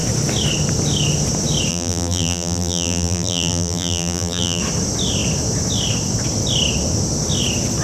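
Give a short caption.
Steady, high-pitched drone of a summer insect chorus.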